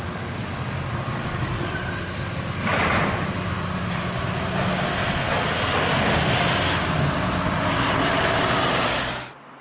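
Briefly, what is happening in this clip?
Diesel demolition excavator running hard as it pulls apart a steel-framed building.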